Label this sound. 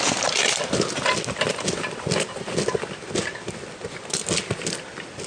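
footsteps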